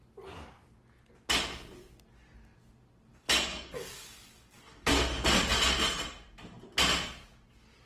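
Barbell loaded with rubber bumper plates knocking down on a rubber mat at each deadlift rep, four times about two seconds apart, the plates rattling briefly after each. The third set-down is longer, a cluster of knocks.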